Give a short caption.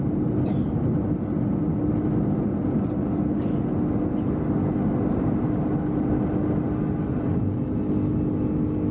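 Airbus A330-300 jet engines and airflow heard from inside the cabin during the climb after takeoff.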